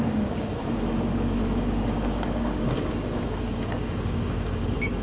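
Steady road noise inside a moving vehicle: engine hum and tyre rumble, with a few faint ticks.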